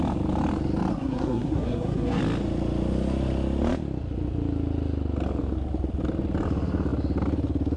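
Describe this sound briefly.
Sport quad engine running hard on a dirt trail, its pitch rising and falling over and over as the throttle is opened and closed.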